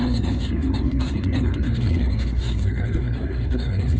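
Pencil tip scratching faintly on paper in many short, quick strokes as dark shading is worked in.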